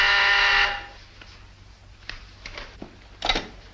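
A desk telephone rings once, a single steady buzzing ring lasting under a second. Faint clicks and a short rattle follow as the handset is picked up.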